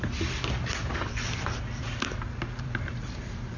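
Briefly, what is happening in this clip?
Thick soap batter being scraped out of a plastic mixing container into a loaf mould: faint scraping with scattered light clicks and knocks.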